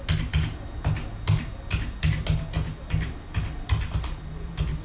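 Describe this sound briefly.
Typing on a computer keyboard.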